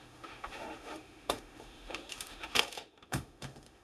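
Irregular clicks, knocks and rubbing, a few sharp ones standing out, over a faint low steady hum.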